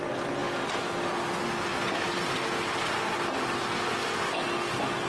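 Wide sheet of membrane film being pulled off its roll and dragged across the bed of a vacuum membrane press, rustling and crinkling, with several sharp knocks in the second half. A steady machine hum runs underneath.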